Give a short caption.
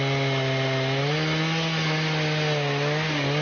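Two-stroke chainsaw in a portable chainsaw mill, running hard as it rips a log lengthwise.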